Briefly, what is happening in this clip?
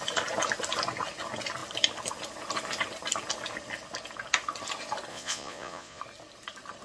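Pot of dumplings boiling on the stove.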